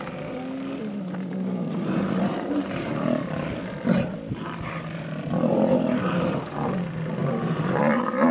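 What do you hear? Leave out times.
Lions growling and snarling, with several louder swells.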